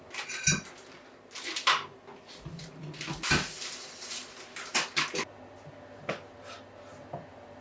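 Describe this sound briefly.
Kitchen knife chopping onion, green pepper and sausages on a wooden cutting board.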